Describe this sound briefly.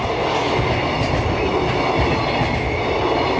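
Container freight train passing at close range, its wagons' wheels running steadily along the rails.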